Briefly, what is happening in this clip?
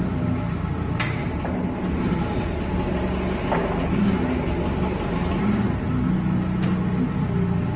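Cat 2C6000 propane forklift's engine running steadily at idle, with a couple of brief clicks over it.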